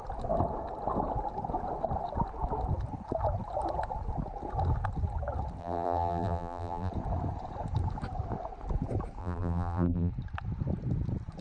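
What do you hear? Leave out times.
Muffled underwater noise heard through an action camera's waterproof housing as a snorkeler swims: water rushing and sloshing against the camera, with scattered small clicks.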